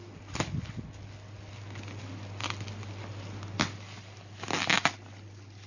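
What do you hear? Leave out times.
Thin black plastic wrapping crinkling and rustling in about six short bursts as it is pulled open by hand, over a steady low hum.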